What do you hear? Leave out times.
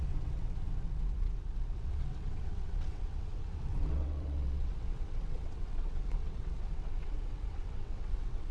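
Engine and tyre noise of a 4x4 SUV heard from inside its cabin while driving slowly over a rough dirt track: a steady low rumble.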